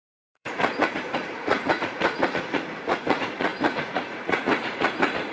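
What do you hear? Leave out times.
A freight train of open-top gondola wagons rolling past close by, its wheels clacking irregularly over the rail joints.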